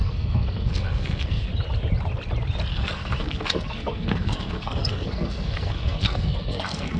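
Wind rumbling on the microphone and small waves lapping against a boat hull, with scattered sharp clicks and splashes.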